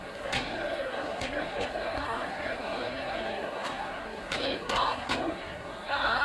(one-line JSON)
{"title": "Sol, Madrid, Spain - 2014-06-02 Poner el cuerpo", "date": "2014-06-02 21:15:00", "description": "2014-06-02. Manifestation to celebrate the Abdication of King Juan Carlos. A group of youths block the gate of the metro station in order to keep it open for more activists.", "latitude": "40.42", "longitude": "-3.70", "altitude": "665", "timezone": "Europe/Madrid"}